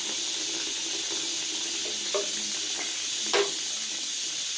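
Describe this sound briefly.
Bathroom sink faucet running a thin, steady stream of water into the basin, with a few short knocks.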